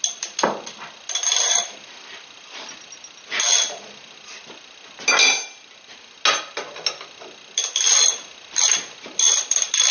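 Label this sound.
ratchet wrench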